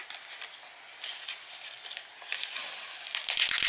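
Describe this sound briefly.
Plastic shrink-wrap being pulled and torn off a phone box.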